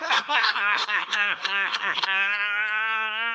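Hearty laughter: a man laughing hard in a fast run of laughs, then a long held vocal note at a steady pitch that cuts off suddenly just before the end.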